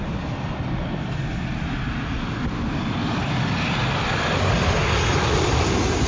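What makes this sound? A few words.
jet airliner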